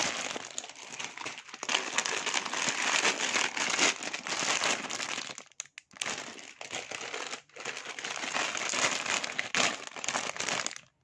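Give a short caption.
Clear plastic bags of Lego parts crinkling as they are handled.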